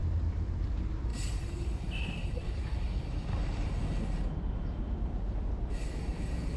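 Close-by truck traffic in a jam: a steady low rumble of heavy diesel engines, with two long high-pitched hisses, one starting about one and a half seconds in and the other near the end.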